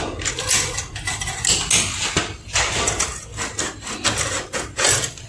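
SC Project slip-on muffler being twisted and pulled off a motorcycle's link pipe, with irregular metal scraping and clinking at the slip joint. A duller knock comes near the end.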